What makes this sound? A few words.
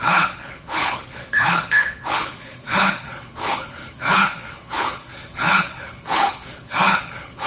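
breathing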